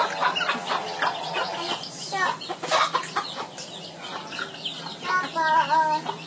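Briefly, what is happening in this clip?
Hens clucking and murmuring continuously as they forage, with scattered light clicks.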